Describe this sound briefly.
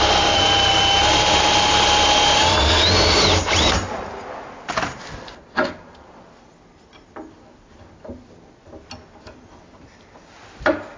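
Cordless drill boring handle holes through a wooden cabinet door.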